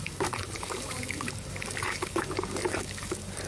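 Plaster and water sloshing and splashing in a plastic bucket as the mix is stirred by hand, in uneven strokes.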